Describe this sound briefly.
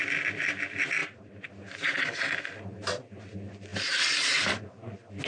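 Small wood-handled carving knife cutting into a thin plywood woodblock: a run of short, faint scratching strokes with a few sharp ticks.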